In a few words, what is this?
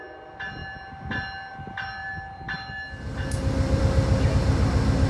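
train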